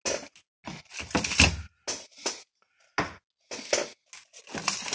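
Irregular short knocks, clicks and rustles of a power cable and wires being handled on a workbench, in scattered bursts with brief silences between.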